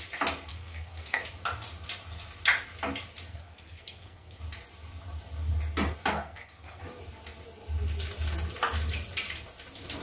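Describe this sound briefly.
Hot oil sizzling and crackling in a steel kadhai as breadcrumb-coated potato snacks deep-fry and are turned, with short sharp pops and the slotted spoon clicking against the pan now and then.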